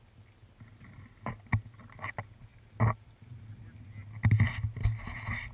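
Scattered crunches, knocks and rustles close to the microphone, from footsteps and small dogs' paws on wood-chip ground, with the loudest cluster about halfway through, over a low steady rumble.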